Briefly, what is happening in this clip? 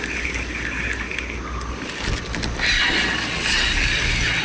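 Creek water sloshing and splashing, in two louder hissing stretches, under a low rumble, with a few sharp clicks.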